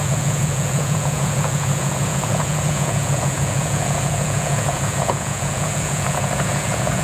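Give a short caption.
Supercharged Gen 3 Coyote 5.0 V8 in a 1978 Ford F350 running at low speed, a steady engine note through a Magnaflow H-pipe muffler and Vibrant resonators.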